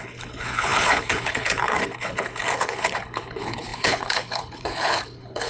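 Clear plastic blister packaging of a Matchbox die-cast toy car crinkling as it is handled, with many sharp clicks and one louder snap about four seconds in.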